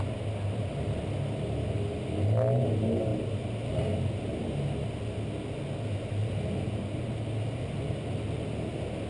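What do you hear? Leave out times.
Ferrari engines idling and maneuvering at low speed, heard from well above, with the throttle blipped so the revs swell briefly several times.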